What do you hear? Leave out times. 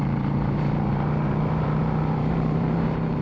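Yamaha V Star 650's air-cooled V-twin running steadily under way.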